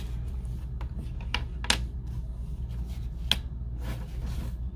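Handling noises: scattered light clicks and taps, the two sharpest about one and a half seconds in and about three seconds in, with a brief rustle near the end, as a leather wristlet and a small paper card are handled over tissue paper.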